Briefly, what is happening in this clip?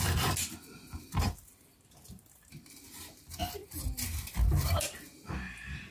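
Knife scraping and rubbing on a wooden cutting board while perch are filleted, with a few sharp knocks of the blade on the board.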